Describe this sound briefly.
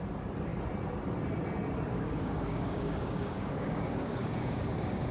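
Airplane passing overhead.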